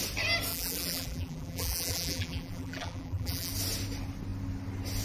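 Outdoor garden ambience: a high hiss that swells and fades in waves about a second long over a steady low hum, with a few short bird chirps about half a second in.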